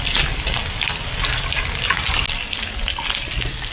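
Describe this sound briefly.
Wood fire crackling in a hobo stove with irregular sharp pops, under the sizzle of sausages and peppers frying in a pan set over it.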